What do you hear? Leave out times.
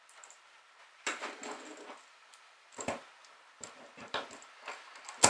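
Metal parts of a sailboat winch clicking and clinking as they are fitted together by hand, with the roller bearing cage worked onto the centre stem. The clicks come irregularly.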